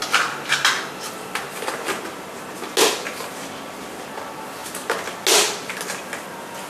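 A plastic lid handled with a few light clatters, then pressed onto a plastic food storage container full of rice, snapping shut with two sharp clicks about two and a half seconds apart, the second the louder.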